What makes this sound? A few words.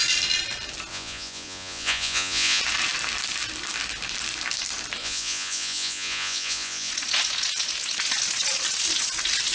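frying food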